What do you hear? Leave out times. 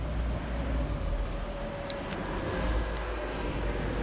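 City road traffic: motor vehicles passing on the street, a steady low rumble of engines and tyres.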